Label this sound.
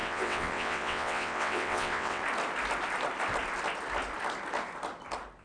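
applause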